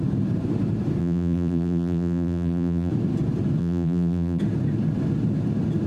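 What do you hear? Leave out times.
Steady low rumble of a Boeing 777-200's jet engines and airflow, heard from inside the passenger cabin as the airliner climbs through cloud after takeoff.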